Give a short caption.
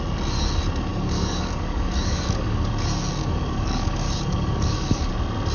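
Boat's outboard motor running steadily at trolling speed, with a low, even hum and water noise.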